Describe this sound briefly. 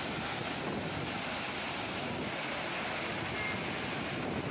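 Waterfall in heavy flow after typhoon rain: a steady, loud rush of falling water.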